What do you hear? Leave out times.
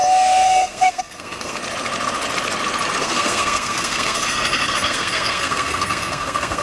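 Whistle of a ride-on live-steam miniature locomotive.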